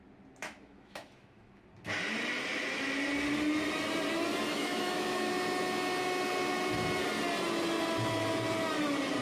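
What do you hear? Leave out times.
Electric mixer grinder switched on, grinding ice and grated coconut in its steel jar.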